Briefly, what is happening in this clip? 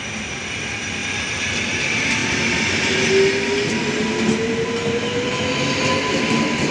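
Electric multiple unit passing close by, its traction motors whining and rising in pitch as it gathers speed over the rumble of its wheels on the rails.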